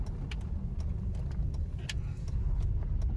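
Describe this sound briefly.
2004 Toyota Tacoma's 2.7-litre four-cylinder engine and road noise heard from inside the cab.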